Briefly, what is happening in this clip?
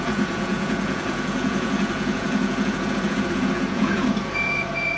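Laser engraver's head and gantry scanning rapidly back and forth while raster-engraving wood: a fast, busy rhythmic buzz of the motion system over a steady hum.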